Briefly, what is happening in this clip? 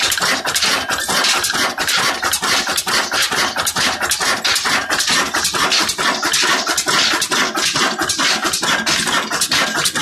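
Old Ruston Hornsby stationary diesel engine running steadily, with a fast, even clatter of knocks from its valve gear and fuel pump.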